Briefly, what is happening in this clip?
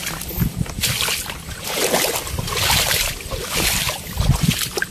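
River water splashing and sloshing as a cast net is hauled in through the shallows by its rope.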